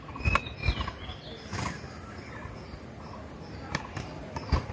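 A spoon tapping and scraping against a bowl and small dishes as spice powder is spooned in: a handful of light clicks. Faint bird chirps sound in the background.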